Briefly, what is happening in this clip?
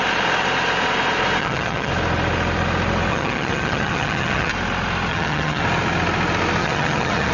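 Massey Ferguson 241 DI tractor's three-cylinder diesel engine running steadily under load while pulling a mouldboard plough through the soil. The engine note changes abruptly a few times.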